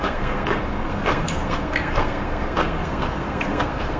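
A person chewing a mouthful of pickled cucumber, heard as faint, irregular soft clicks.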